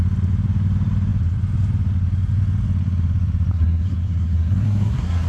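Honda Talon X4 side-by-side's 999 cc parallel-twin engine pulling at low revs as it crawls up a rocky hill climb. Near the end the revs rise and a rush of tyre and rock noise comes in as the throttle is opened.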